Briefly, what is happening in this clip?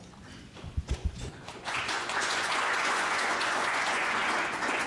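A few low thumps.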